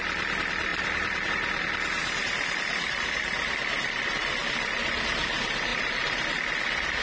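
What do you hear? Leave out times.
Band sawmill ripping a large teak log lengthwise into a slab.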